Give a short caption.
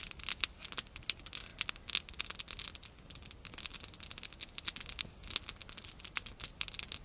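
Campfire crackling and popping with many sharp little cracks.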